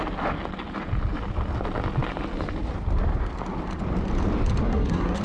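Schwalbe Ice Spiker Pro studded mountain-bike tyres rolling downhill over packed snow, a continuous crunching crackle of many fine clicks. Wind buffets the microphone as a low rumble that grows louder in the second half.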